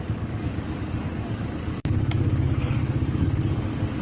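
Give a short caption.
A motor vehicle's engine running with a low, steady rumble.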